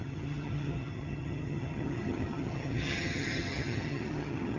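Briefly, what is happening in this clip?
CFL double-deck push-pull train running past along the platform, its wheels rumbling on the rails.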